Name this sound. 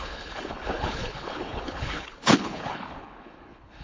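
shotgun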